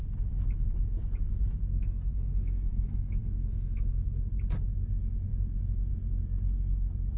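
Inside the cabin of a 1995 Volvo 480 Turbo at low speed: the turbocharged four-cylinder engine and the tyres make a steady low rumble. Over it the turn-signal flasher ticks about one and a half times a second, then stops after a sharper click about four and a half seconds in.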